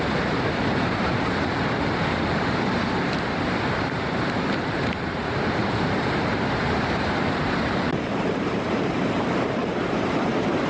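Loud, steady rush of a waterfall pouring into a rock pool. About eight seconds in it changes to the rush of a fast white-water stream.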